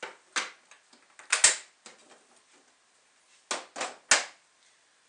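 Hard plastic Systainer tool case being closed and handled: a series of sharp clacks and knocks. The loudest comes just under one and a half seconds in, with a low thud, and a quick cluster of three follows around three and a half seconds in.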